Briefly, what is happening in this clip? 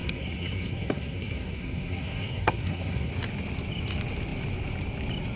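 Steady low rumble under a constant drone of insects, with short repeated chirps and a few faint clicks.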